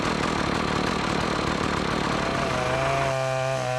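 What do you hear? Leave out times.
Small electric motor of a homemade miniature circular saw spinning its toothed metal blade with a loud, steady whir.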